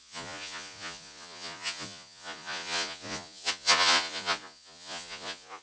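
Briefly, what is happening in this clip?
Rustling and clattering of things being handled.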